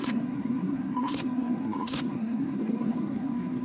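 Ferrari 488 Pista's twin-turbo V8 running steadily at low revs as the car creeps forward at walking pace. Three short sharp clicks sound over it, about a second apart.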